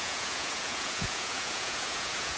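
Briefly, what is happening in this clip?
Waterfall pouring down onto rocks close by: a steady, even rush of falling water.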